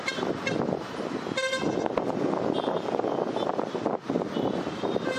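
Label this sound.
jet airliner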